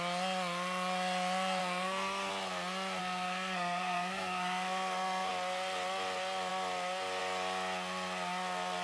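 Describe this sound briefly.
Two-stroke chainsaw running at full throttle as it cuts into a tree trunk, a steady high engine note.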